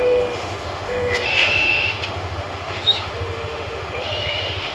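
Birds calling: a short low note repeated about once a second, with a few higher calls and a single sharp chirp, over a faint steady low rumble.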